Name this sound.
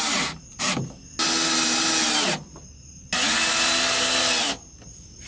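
cordless drill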